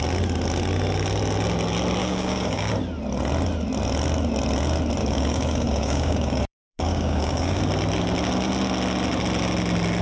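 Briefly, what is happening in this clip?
Supercharged engine of a super modified two-wheel-drive pulling truck at full throttle dragging a sled.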